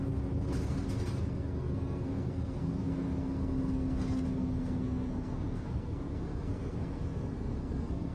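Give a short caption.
Single-decker bus on the move, heard from inside the passenger saloon.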